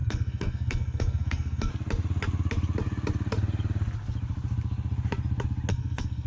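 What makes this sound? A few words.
knocking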